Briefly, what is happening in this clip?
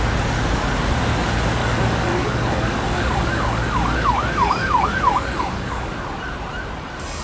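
City traffic rumble with an emergency vehicle siren yelping.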